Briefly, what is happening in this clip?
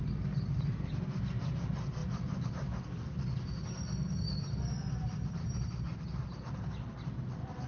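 Graphite pencil rubbing and scratching on sketchbook paper while shading, over a steady low hum.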